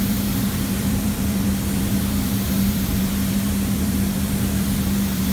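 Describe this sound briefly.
Rongpeng R802 gravity-feed air spray gun hissing steadily as it sprays paint.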